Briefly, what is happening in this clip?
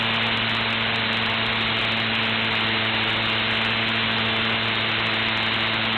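Electric motor and propeller of a HobbyZone Super Cub LP radio-controlled model plane running steadily in flight, heard from an onboard camera: an even-pitched hum under a loud rush of air.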